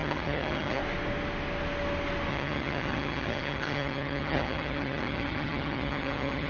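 Karosa B931 city bus heard from inside near the front: engine and drivetrain running steadily as the bus drives, with a steady whine. A single knock comes about four seconds in, and a high steady tone starts near the end.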